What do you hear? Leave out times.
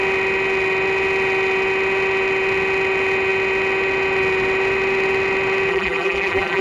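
XUAV Skysurfer RC plane's electric motor and propeller running at steady throttle, heard through the onboard camera's microphone: a loud, constant whine over a rush of air noise.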